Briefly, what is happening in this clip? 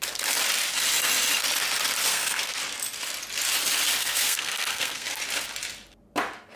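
Plastic parts bags crinkling and rustling as they are cut open, with loose plastic building-brick pieces clattering and clinking as they spill onto a table.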